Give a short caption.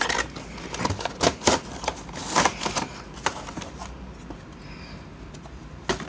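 Cardboard action-figure box being opened by hand: scattered clicks, scrapes and rustles as its flaps are worked open and the plastic tray inside is slid out.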